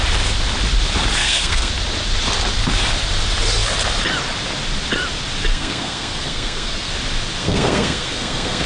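OneTigris Conifer tent fabric rustling as it is pulled out of its bag and spread out over dry leaves, with several louder swishes as the sheet is flapped and dragged, the biggest about seven and a half seconds in.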